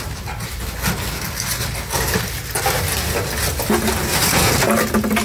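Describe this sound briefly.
Puppies and dogs snuffling and panting as they move about.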